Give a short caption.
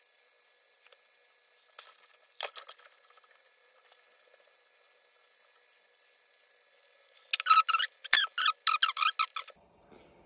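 Steel scissors snipping beard hair close to the skin.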